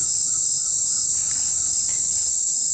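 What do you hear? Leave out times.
Summer insects chirring outdoors.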